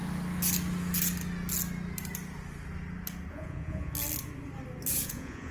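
Irregular small clicks and rattles of an electrical plug and its metal fitting being handled and fitted together by hand, over a steady low hum.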